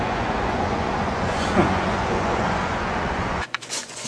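Steady city street and traffic noise with a deep rumble, cutting off suddenly near the end.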